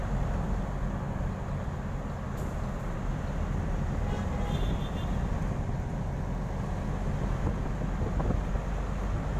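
Steady low rumble of a moving vehicle, heard from on board as it drives along a street.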